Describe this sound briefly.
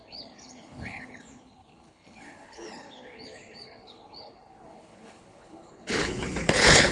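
Small birds chirping faintly: a string of short, quick calls that sweep up and down in pitch.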